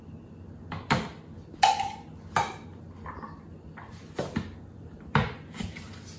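A metal spoon clinking against an open tin can as condensed milk is scraped out into a blender jar, a handful of sharp clinks about a second apart, one ringing briefly. Near the end the blender lid is knocked into place on the jar.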